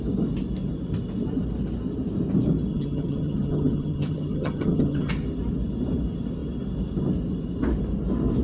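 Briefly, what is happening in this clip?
KTX-Eum electric train heard from inside the passenger cabin at speed: a steady low rolling rumble, with scattered faint clicks and a thin steady high whine.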